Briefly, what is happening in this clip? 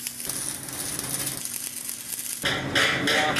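Electric arc welding on a steel mast tube, the arc crackling and hissing steadily.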